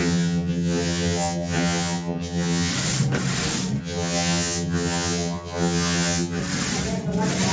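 Long-handled paint roller spreading epoxy top coat over a vinyl-flake floor: a rubbing hiss in back-and-forth strokes, dipping between passes a little more than once a second, over a steady low hum.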